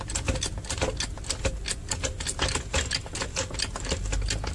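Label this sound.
car jack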